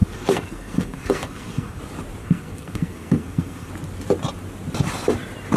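Hands kneading soft, sticky dough in a stainless steel bowl: irregular wet squelches and slaps, coming thicker near the end.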